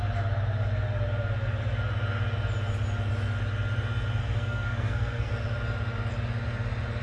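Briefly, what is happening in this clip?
Steady low rumble of city traffic.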